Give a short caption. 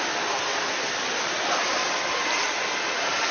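Steady rushing and splashing of water in an indoor swimming pool, an even wash of noise with no distinct events.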